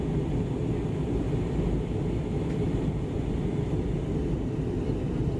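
Steady cabin noise of a jet airliner in flight, heard inside the cabin: an even, low rumble of engines and rushing air.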